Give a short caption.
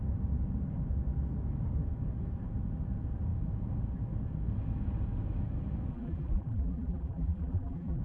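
Steady low rumble of a moving train, heard from inside the carriage, with a faint steady hum above it.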